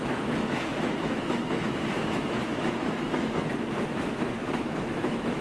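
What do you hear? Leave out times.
New York City subway train running through an underground station: a steady loud rumble and clatter of steel wheels on the rails, with a faint high wheel squeal at times.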